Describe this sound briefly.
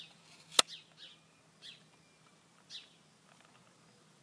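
Small birds chirping now and then in short, separate chirps.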